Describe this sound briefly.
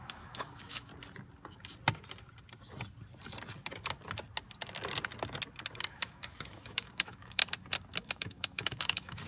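Scattered plastic clicks, snaps and rattles as a car's power window master switch panel is prised out of the door armrest trim and its wiring connector is handled and unplugged. A low steady hum runs underneath.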